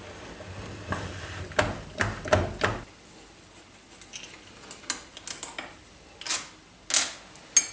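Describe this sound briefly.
Hand work on a metal lathe saddle being taken apart.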